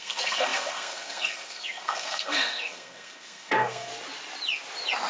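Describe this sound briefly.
Chickens calling: many short, high chirps, each falling in pitch.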